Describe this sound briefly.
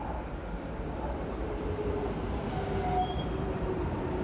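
Docklands Light Railway train running close by on its track: a rumble of wheels on rail with the electric traction motors whining.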